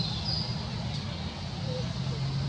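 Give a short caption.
Steady low rumble of a running engine.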